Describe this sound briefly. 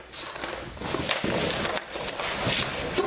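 Hockey goalie drill: skates and goalie pads scraping and sliding across the rink surface as the goalie drops into saves, with irregular sharp clacks of pucks and sticks.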